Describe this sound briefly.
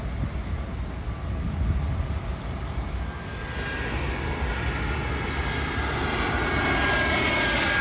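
Twin-engine jet airliners on landing approach passing low overhead.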